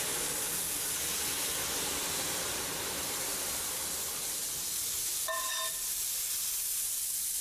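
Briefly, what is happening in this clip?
Catfish pieces frying in a pan, a steady sizzle.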